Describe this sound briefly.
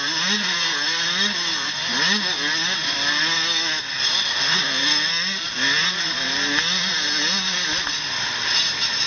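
Vintage motocross motorcycle engine heard from onboard, revving up and down continuously as the throttle opens and closes through the turns and jumps, under a steady rushing hiss of wind.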